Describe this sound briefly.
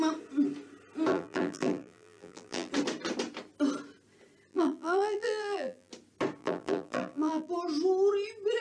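People talking in raised voices, with several sharp knocks in between.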